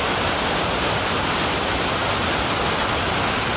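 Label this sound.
waterfall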